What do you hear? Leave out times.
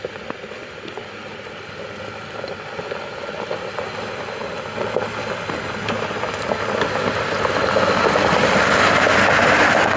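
Jeep Gladiator's tyres crunching over a dirt and gravel track, with small stones crackling and popping, growing louder as the truck approaches and passes close.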